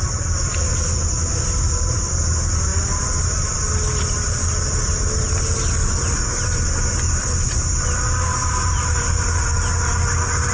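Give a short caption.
Chorus of insects droning steadily in an even, high-pitched hum, over a low steady rumble.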